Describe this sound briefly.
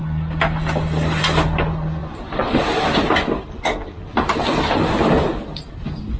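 Work noises: sharp clicks and knocks.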